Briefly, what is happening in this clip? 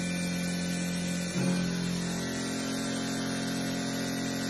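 CNC vertical milling machine's end mill cutting a metal block under flood coolant.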